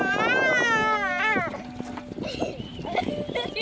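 A high-pitched, wavering laugh lasting about a second and a half, followed by quieter high voices chattering and calling.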